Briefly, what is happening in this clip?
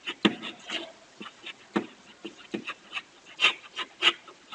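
Chalk writing on a chalkboard: a faint run of short, irregular taps and scratches as the letters are written.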